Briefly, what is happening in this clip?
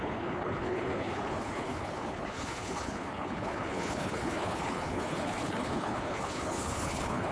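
A Class 43 HST diesel power car and its coaches running along the platform in a steady, continuous rumble.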